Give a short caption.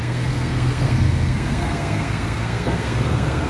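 Street traffic, with a motor vehicle's engine running close by as a steady low hum.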